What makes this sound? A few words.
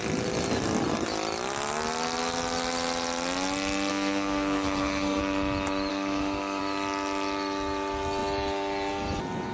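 model airplane engine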